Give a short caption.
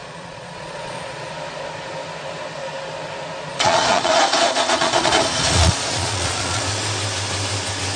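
An electric bilge blower hums steadily.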